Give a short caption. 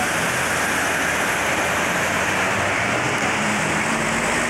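Steady hiss of outdoor street ambience on an analog camcorder recording.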